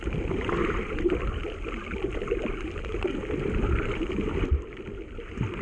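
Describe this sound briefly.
Underwater sound picked up by a GoPro Session camera: a muffled wash of moving water with scattered crackling clicks.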